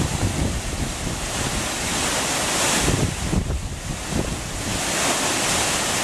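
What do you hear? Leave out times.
Waterfall pouring into a plunge pool.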